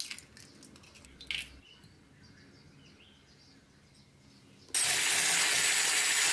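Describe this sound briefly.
Hand-mixing cake batter in a glass bowl.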